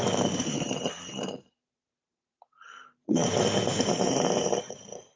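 A man's voice making two long, noisy, breathy vocal sounds in a vocal improvisation, each lasting about two seconds and each coming after a short breath in, with a thin high tone running through both.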